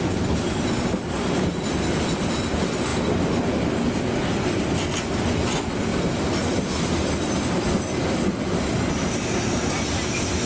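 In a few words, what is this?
passing train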